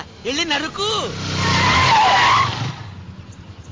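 Loud tyre screech of a skidding vehicle, starting a little over a second in and dying away before the three-second mark, with a low rumble under the squeal.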